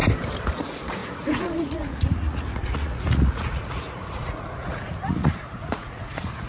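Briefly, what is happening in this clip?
Footsteps of hikers on a hard dirt and rock trail, an uneven series of scuffs and knocks, over a low rumble of wind on the microphone.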